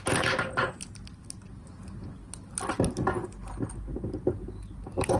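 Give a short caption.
Small metal clicks, taps and rattles of a brass Lockwood padlock, its shackle and small tools being handled on a desk while the gutted lock is reassembled.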